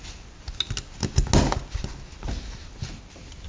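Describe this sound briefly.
Plastic LEGO bricks and plates being snapped onto studs and handled: irregular sharp clicks, with a few louder snaps scattered through.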